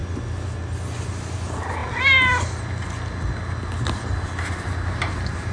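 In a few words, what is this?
cat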